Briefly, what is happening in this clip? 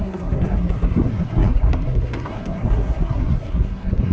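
Wind buffeting the microphone on an open boat as a low, fluctuating rumble, with a few faint clicks.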